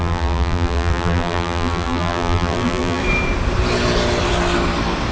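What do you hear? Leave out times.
Road traffic going by: a steady rumble of vehicles.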